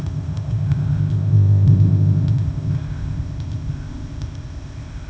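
Computer mouse button clicked repeatedly at an irregular pace, about a dozen faint clicks, while painting with the clone tool. A steady low hum runs underneath.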